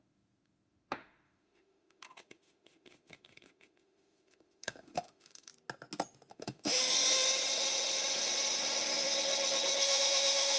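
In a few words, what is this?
blender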